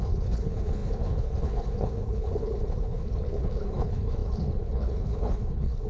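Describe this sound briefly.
Heavy wind buffeting on a GoPro's microphone as a road bike rides at race speed in a pack, with a steady road and tyre hum underneath.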